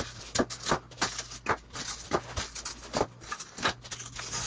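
Woodland Scenics white foam incline risers being handled and set down on the layout board: an irregular run of light taps and clicks.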